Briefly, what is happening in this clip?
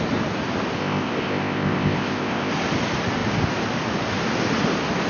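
Storm waves on Lake Ontario breaking against a concrete seawall, with strong wind buffeting the microphone.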